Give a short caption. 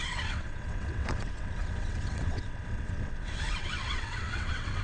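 Steady low wind rumble buffeting the microphone.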